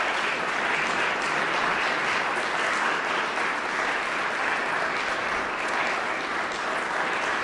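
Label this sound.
audience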